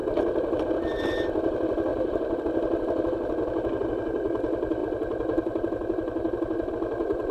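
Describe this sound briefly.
Motorcycle engine running, heard from on the bike.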